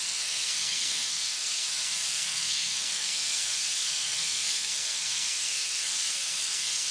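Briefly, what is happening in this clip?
Steady hiss of a gas torch flame playing on a sand-filled steel exhaust pipe, heating it to be bent.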